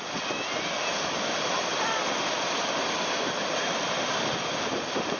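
Surf breaking close by and foam washing up the beach in a steady rush.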